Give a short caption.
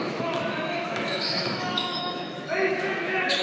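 Basketball game in a gym: a ball dribbling on the hardwood court amid the voices of players and spectators.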